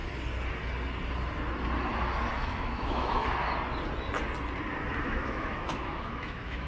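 Street traffic ambience: a steady low engine rumble with road noise, easing off a little near the end, and a few faint clicks.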